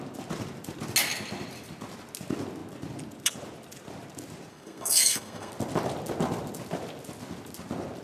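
Hoofbeats of a Saddlebred horse cantering loose on soft dirt arena footing, in a steady rhythm. A few sharper noises sound over them, the loudest a little past the middle.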